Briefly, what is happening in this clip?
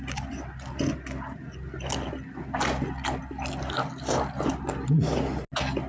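Close-miked eating sounds from a person eating by hand.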